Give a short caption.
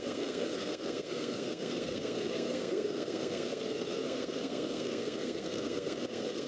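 Plasma torch of a portable CNC cutting machine cutting steel plate: a loud, steady hiss of the arc and gas.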